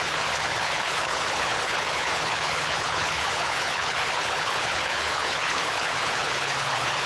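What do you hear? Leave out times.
A steady, even hiss like rain, with a few faint ticks.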